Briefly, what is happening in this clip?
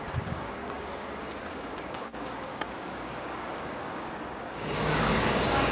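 An electric multiple-unit passenger train in Southern livery pulls into the platform.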